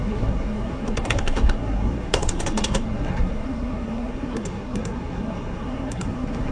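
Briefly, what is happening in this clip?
Computer keyboard typing in several short bursts of key clicks with pauses between them, over a faint steady hum.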